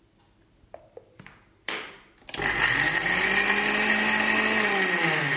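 Electric mixer-grinder pulsed briefly to grind almonds coarsely in its steel jar. A few light clicks and a clunk come first. Then the motor runs with a steady high whine over a lower hum that rises as it spins up and falls as it winds down near the end.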